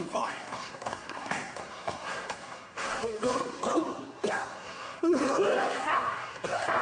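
A man's voice making short wordless vocal sounds and counts in bursts, like scatting out a dance rhythm, with cough-like breaths between them. A steady low hum runs underneath.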